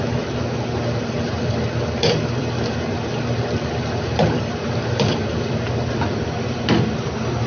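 Hot oil sizzling steadily around tikoy turon spring rolls shallow-frying in a wok, with about five sharp clicks scattered through it.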